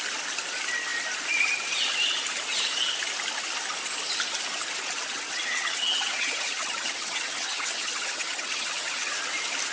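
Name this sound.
stream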